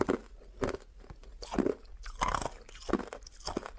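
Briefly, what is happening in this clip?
Ice coated in matcha powder being bitten and chewed close to the microphone.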